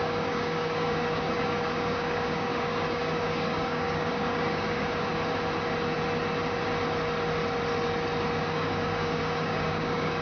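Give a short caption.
Fire appliance engines running steadily at a fire scene, a constant engine drone with a steady whine over it.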